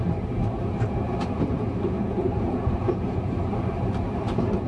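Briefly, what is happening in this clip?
Czech Railways class 854 diesel railcar running along the line, heard from the driver's cab: a steady engine and running noise, with occasional sharp clicks from the wheels over the track.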